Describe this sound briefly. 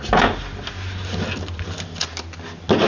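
Light plastic handling sounds as a black plastic sprue of miniature mortar parts is picked up and turned in the hands.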